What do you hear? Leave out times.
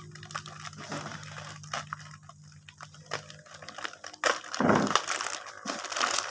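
Plastic bags and instant-noodle packets rustling and crinkling as they are handled and packed. Irregular, with many short sharp crackles and clicks.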